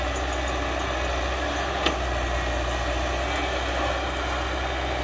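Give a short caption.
Heavy diesel engine machinery of a Cat excavator digging and loading a dump truck, running steadily with a deep low hum. A few sharp knocks and clanks come through along the way.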